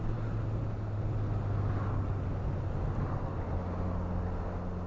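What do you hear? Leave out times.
Honda CB1000R's inline-four engine, through its stock exhaust, running at a steady pitch as the motorcycle is ridden along.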